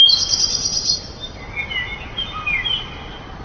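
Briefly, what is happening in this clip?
Several songbirds singing at once: overlapping runs of short, high-pitched repeated chirps and quick trills, over a faint steady background hiss.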